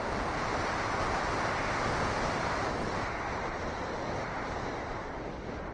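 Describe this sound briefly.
Motor and wind noise of a Wild Hawk radio-controlled model airplane in flight, heard from a camera mounted on the plane.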